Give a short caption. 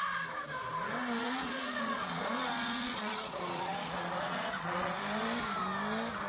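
Drift car's engine held at high revs, its pitch rising and falling again and again, while the tyres squeal and skid through a long sideways slide.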